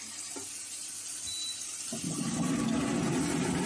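Water poured from a saucepan into a steel kadai of frying potato-paneer masala, a steady splashing rush. It grows louder and fuller about halfway through as the water pools in the pan.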